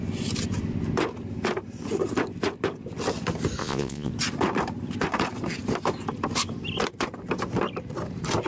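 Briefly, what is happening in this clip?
Small electric motors of toy RC cars whining steadily.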